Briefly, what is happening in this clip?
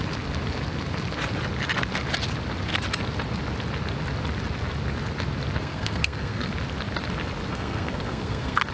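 Steady hiss and patter of light rain, with scattered clicks and a few knocks from cooking utensils at the pot.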